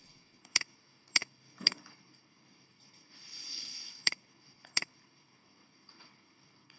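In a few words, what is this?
keyboard and mouse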